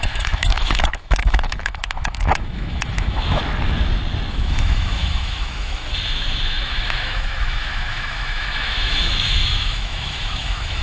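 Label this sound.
wind noise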